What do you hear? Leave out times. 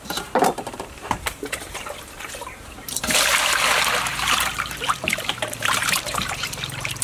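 Hands scrubbing a raw pig's leg with salt in a stainless steel bowl.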